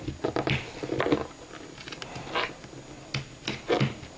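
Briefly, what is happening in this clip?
Irregular light clicks and knocks as cable plugs are pushed into the ports of a small bare single-board computer while it is handled.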